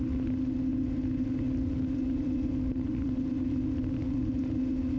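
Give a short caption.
Brushless electric motor and pusher propeller of an RMRC Strix Strato-Surfer FPV wing running at a steady cruise throttle: one constant hum with overtones that does not change in pitch. Wind rumbles on the nose-mounted GoPro's microphone underneath it.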